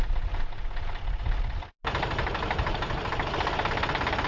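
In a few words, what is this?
tractor engine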